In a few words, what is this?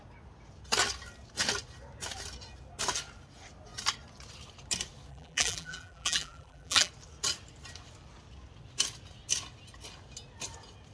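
hoe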